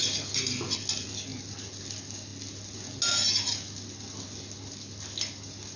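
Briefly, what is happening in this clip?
Fish pieces sizzling in oil in a frying pan, with a metal spatula scraping and clinking against the pan and plate as they are lifted out.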